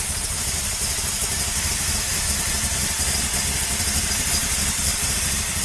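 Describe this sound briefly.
Roush 427 cubic-inch stroker V8 of a Backdraft Cobra replica, exhausting through stainless side pipes.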